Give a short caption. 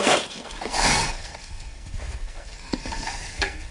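Household trash being scooped up and bagged by hand: plastic bags, bottles and papers rustling and crinkling in irregular bursts.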